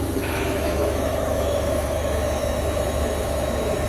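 A rotary selector switch on a GER grinding machine's control panel clicks, then a motor on the grinder starts and runs with a steady hum and tone.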